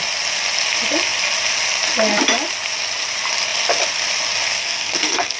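Chopped vegetables (capsicum, broccoli, onion) sizzling steadily as they stir-fry in hot oil in a nonstick kadai. A few light knocks are heard about two and a half seconds in and again near the end.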